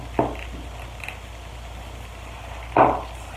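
A quiet room with two short clicks: a soft one about half a second in and a sharper, louder one about three seconds in that fades briefly.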